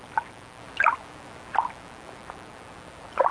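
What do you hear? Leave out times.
Ural owl bathing in a shallow pool: a series of faint, short, irregular splashes and drips as it dips into the water.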